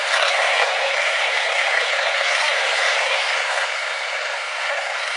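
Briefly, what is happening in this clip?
JCB backhoe loader running as it works its front loader bucket through dirt: a steady engine and machinery noise with occasional short knocks. It sounds thin, with no bass at all.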